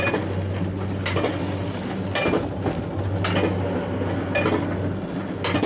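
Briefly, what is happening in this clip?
Mountain-coaster cart moving slowly up its metal rail.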